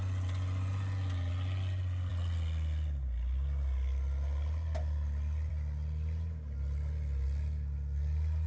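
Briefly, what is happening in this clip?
Nissan GQ Patrol 4WD's engine at low revs as it crawls up a rocky track under load.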